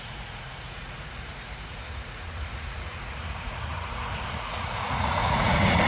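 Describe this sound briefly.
ICE 2 high-speed electric train passing at speed.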